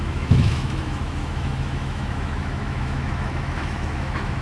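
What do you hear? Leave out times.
Steady low drone of a large vehicle's engine idling.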